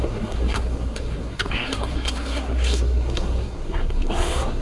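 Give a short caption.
Close-miked slurping and chewing of noodles, with several short loud slurps spread through the stretch.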